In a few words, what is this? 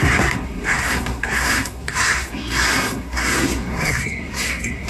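safety razor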